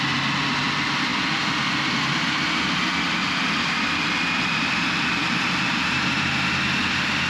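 A 2021 Audi Q3's 2.0-litre turbocharged four-cylinder driving its wheels on a chassis dyno: a loud, steady mix of engine and tyres on the rollers, with a faint whine that rises slowly in pitch.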